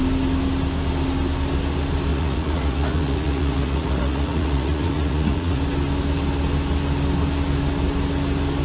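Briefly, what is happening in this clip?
Alexander Dennis Enviro 400 double-decker bus engine idling steadily with the bus at a stop, heard from inside the lower deck.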